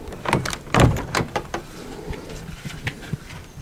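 A door being opened and handled: several sharp, irregular knocks and clicks, the loudest about half a second in.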